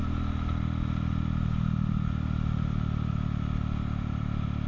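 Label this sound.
motorcycle engine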